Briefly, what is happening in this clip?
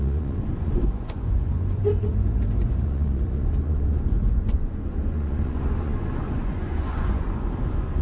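Car driving in traffic, heard from inside the cabin: a steady engine and road hum whose pitch shifts now and then.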